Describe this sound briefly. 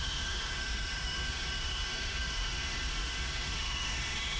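Electric heat gun blowing steadily, a loud fan rush with a high motor whine, as it shrinks heat-shrink tubing onto the shifter spring.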